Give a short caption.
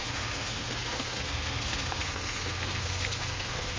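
Steady rain, an even hiss of rainfall with many small drops ticking through it.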